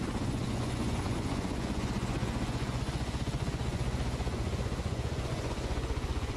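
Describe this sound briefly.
Ka-52 Alligator attack helicopters running, their coaxial rotors and turbine engines making steady rotor and engine noise. The sound shifts abruptly several times as the footage cuts between clips.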